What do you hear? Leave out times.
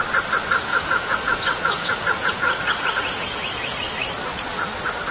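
Chukar partridge calling.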